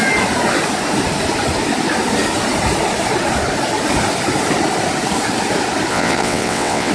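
Steady rushing of the Orekhovsky waterfall's 27.5-metre lower cascade on the Bezumenka river, pouring into its plunge pool.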